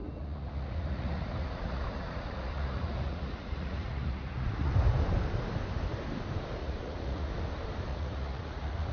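Steady rush of river whitewater rapids, with wind buffeting the microphone as a low, uneven rumble that swells briefly about four and a half seconds in.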